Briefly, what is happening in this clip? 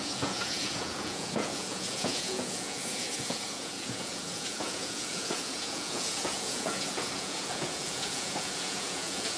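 Steam-hauled heritage train heard from an open carriage window.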